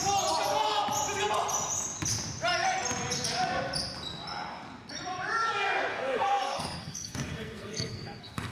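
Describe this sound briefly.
Basketball dribbled on a hardwood gym floor during play, repeated bounces echoing in a large hall, with players' voices calling out over it.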